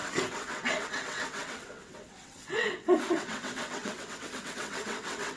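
A soapy sponge scrubbing the plastic water tank of a robot vacuum cleaner in quick, repeated back-and-forth strokes, with a short pause about one and a half seconds in.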